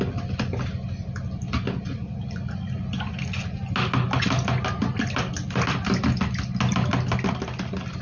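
Metal spoon stirring Texapon and sulfonic acid into water in a plastic bowl, knocking and scraping against the bowl in quick, irregular clicks that get louder and busier from about three and a half seconds in.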